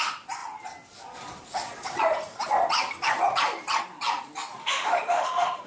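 Caged dogs barking over and over in short, sharp barks. After a brief lull the barks come several a second, then thin out near the end.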